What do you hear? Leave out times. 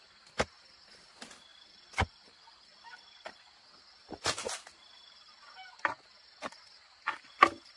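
A series of sharp knocks, like a hand tool striking.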